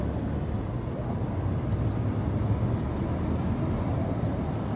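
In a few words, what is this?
city bus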